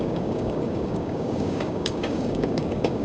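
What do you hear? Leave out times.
Precision Phillips screwdriver and tiny screws working on a smartphone's internal metal cover plate: scattered light clicks and ticks.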